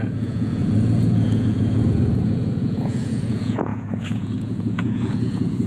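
A truck's engine running, heard from inside the cab as a steady low rumble. A single sharp click comes about four seconds in.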